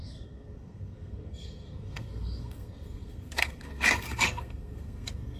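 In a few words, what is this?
handling clicks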